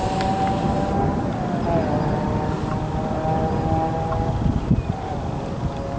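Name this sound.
rally car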